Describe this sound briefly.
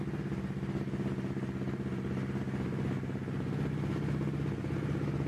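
2013 Kawasaki Ninja 650's parallel-twin engine idling steadily.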